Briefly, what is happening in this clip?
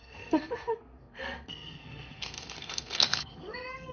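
A domestic cat meowing several times, some calls short and some long and gliding, begging in expectation of being given food.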